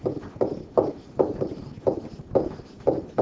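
Stylus strokes of handwriting on a writing surface, heard as a regular series of short knocks about three a second.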